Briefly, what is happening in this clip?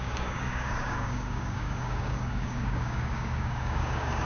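Steady low engine hum, with a few faint clicks.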